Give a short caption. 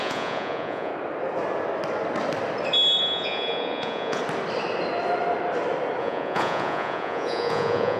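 Indoor volleyball rally: several sharp hits of the ball.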